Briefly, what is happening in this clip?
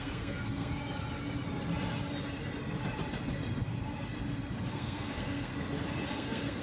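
Florida East Coast Railway intermodal freight train's well cars, loaded with double-stacked containers and trailers, rolling steadily past: a continuous wheel-on-rail rumble with repeated clacking over the rail joints and some thin wheel squeal.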